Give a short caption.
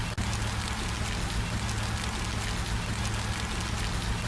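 Steady rain.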